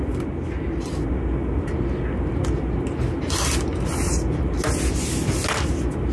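Rotary cutter slicing through sewn cotton fabric strips against an acrylic ruler on a cutting mat: a short crisp rolling cut about three and a half seconds in, then two sharp clacks as the ruler and cutter are moved and set down, over a low steady hum.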